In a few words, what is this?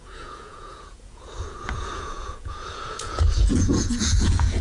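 breathing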